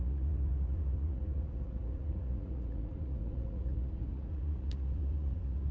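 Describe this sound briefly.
Steady low rumble of a moving car heard from inside the cabin: tyre and engine noise while driving, with a few faint ticks.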